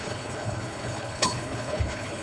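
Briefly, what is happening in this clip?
Food sizzling in a frying pan on the hob, a steady hiss over a low hum.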